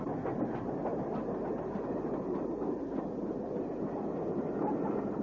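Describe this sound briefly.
Steam train running past on the rails, a steady rush of noise with wheels clattering over the rail joints.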